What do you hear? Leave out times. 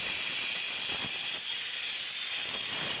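Handheld electric angle grinder with a cutting disc cutting a groove into a brick wall: a loud, steady high whine with gritty grinding.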